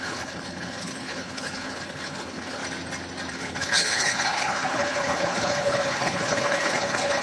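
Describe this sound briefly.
Pillar drill press motor running steadily.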